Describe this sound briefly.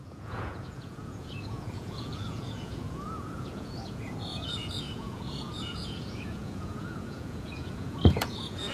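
Seaside ambience: a steady low rumble of sea with small birds chirping and short wavering calls repeating, opened by three sharp clicks.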